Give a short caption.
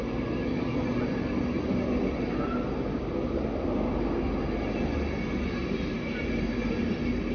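Electric InterCity train of Mark 4 coaches drawn by a Class 91 locomotive, rolling past while pulling away.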